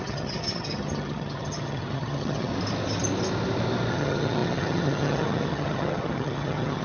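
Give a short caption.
Scania P230 street sweeper truck driving slowly and turning.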